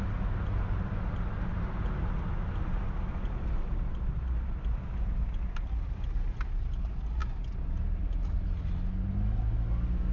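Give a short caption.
In-cab sound of a 1995 Mitsubishi Pajero short-wheelbase's 2.8-litre diesel engine with automatic transmission, accelerating with its note rising in steps through the gears.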